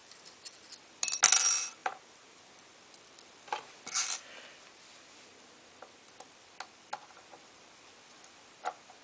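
Small metallic clicks and clatter from an Allen key and screws being worked into a metal watch-strap case, with a louder clatter about one and a half seconds in and another about three and a half seconds in, then light scattered ticks.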